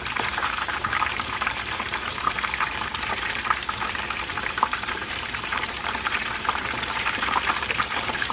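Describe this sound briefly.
Battered chicken pieces deep-frying in hot oil in a frying pan.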